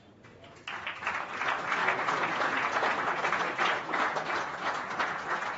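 Audience applauding: dense clapping that starts suddenly about a second in, swells over the next second and keeps up steadily.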